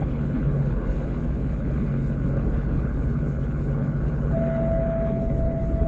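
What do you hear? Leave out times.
A steady low mechanical hum.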